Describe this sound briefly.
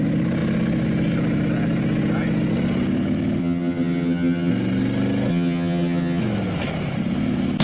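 Harley-Davidson Road Glide Special V-twin with a Bassani 2-into-1 Road Rage exhaust, idling steadily.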